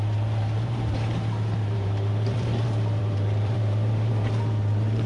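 Jeep engine running at steady revs: a loud, steady low drone over rough noise, starting abruptly.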